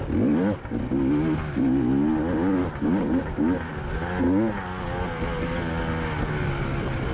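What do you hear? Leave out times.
Enduro dirt bike engine under hard riding, its revs rising and falling again and again as the rider accelerates and shifts, heard from a helmet-mounted camera.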